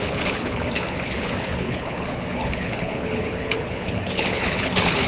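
Metal ladle stirring and lifting pancit canton noodles in an aluminium pot, with a light sizzle from the noodles cooking in very little water and a few sharp clinks of the ladle against the pot.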